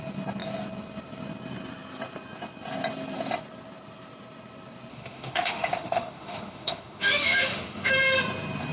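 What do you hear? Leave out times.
Steel bar pieces knocked and set down on a steel plate worktable: scattered clinks and scrapes of metal on metal, some ringing briefly.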